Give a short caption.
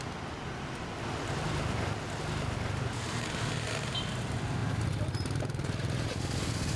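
Dense motor-scooter traffic running steadily, with occasional horn toots and the voices of people in the street.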